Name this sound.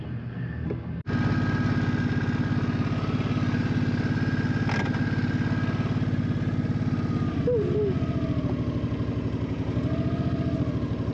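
motorcycle engine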